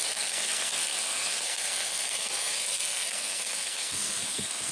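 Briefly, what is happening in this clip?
Sliced Korean sweet potatoes and onions sizzling steadily in an electric cook pan.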